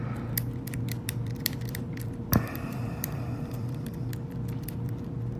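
Light, irregular metallic clicking and scraping of a lock pick being rocked over the pins of an American Lockwood pin-tumbler cylinder held under light tension with a tension wrench, with a few sharper clicks among them.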